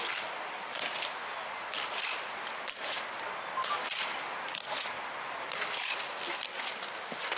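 Honor guard marching in slow goose step: boot heels striking stone paving in a steady beat of about one step a second, each a sharp click, some doubled where the soldiers' feet land slightly apart.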